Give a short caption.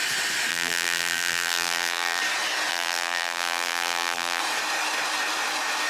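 Hand-held hair dryer blowing on long wet hair, a loud steady rush of air with a thin high whine running under it.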